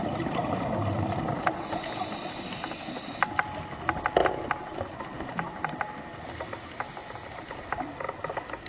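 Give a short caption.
A scuba diver breathing through a regulator underwater.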